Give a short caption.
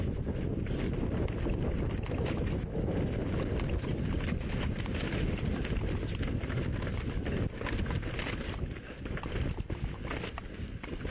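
Wind buffeting the microphone of a mountain bike moving downhill, with a steady low rumble and frequent small rattles and knocks as the bike runs over rough, rocky ground.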